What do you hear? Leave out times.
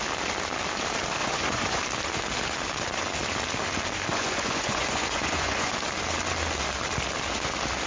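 Steady rain falling on tree leaves and grass, a dense hiss with separate droplets audible.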